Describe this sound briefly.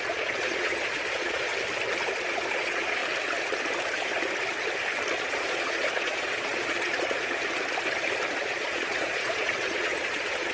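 A steady, unbroken rushing hiss, even in level throughout, with most of its energy in the upper-middle range and little low end.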